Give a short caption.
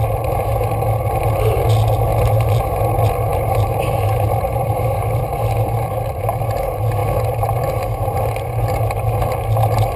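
Steady, even rumbling noise of a road bicycle climbing a rough, gravelly mountain road, with no breaks or distinct knocks.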